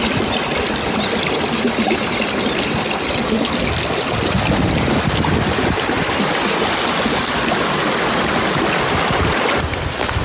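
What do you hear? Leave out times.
Small stream flowing.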